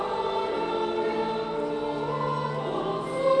Easter Procession at Cathedral Sq, Vilnius, bells, orchestra, crowd talks
easter, procession, church bells, capital, liturgy, priest, orchestra, crowd, Vilnius